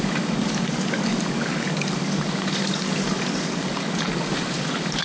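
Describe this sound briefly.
Small waves lapping against a rocky lakeshore.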